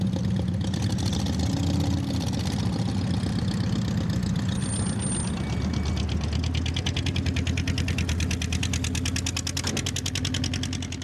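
Air-cooled Volkswagen Beetle flat-four engine idling, running steadily with an even, rapid pulse.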